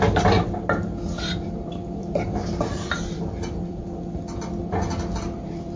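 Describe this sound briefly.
Black plastic ladle stirring a thick kidney-bean curry in a pot, with scattered scrapes and light knocks against the pot's side. A faint steady hum lies underneath.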